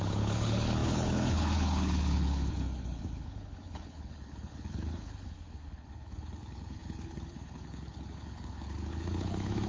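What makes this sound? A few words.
motorcycle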